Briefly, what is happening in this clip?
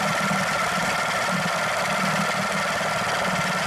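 Yamaha/Mariner 6E9 40 HP two-cylinder two-stroke outboard running at a steady speed with its cowling off, its throttle stop bar opened three turns.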